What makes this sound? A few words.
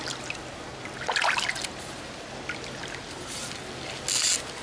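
fish splash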